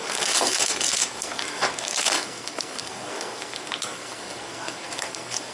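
Rustling, crinkling handling noise in two bursts, the first from about half a second to one and a half seconds in and the second just past two seconds, then a few faint clicks.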